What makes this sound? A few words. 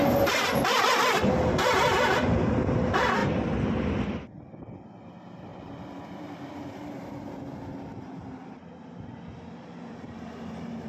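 truck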